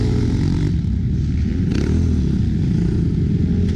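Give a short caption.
ATV engines revving up and down as a quad is worked through a deep mud hole.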